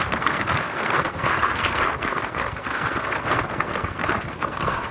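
Passenger train on the move: steady running noise of wheels on track and rushing air, with a continuous light clatter.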